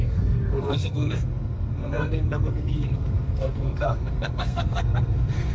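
Steady low road and engine rumble inside the cabin of a moving Chevrolet Sail hatchback, with a few brief snatches of talk over it.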